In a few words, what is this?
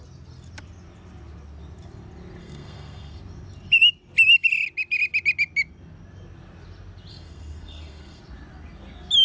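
thrush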